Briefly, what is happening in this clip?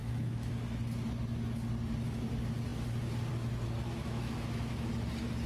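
A vehicle engine idling: a steady, unchanging low hum.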